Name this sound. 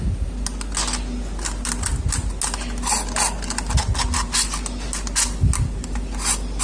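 drill chuck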